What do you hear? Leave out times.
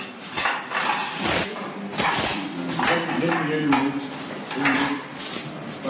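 Cutlery and dishes clinking: a metal serving spoon scooping food from a large metal platter and knocking against plates, many short clinks throughout, with people talking in the background.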